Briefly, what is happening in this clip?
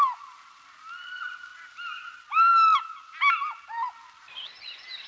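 Many birds calling.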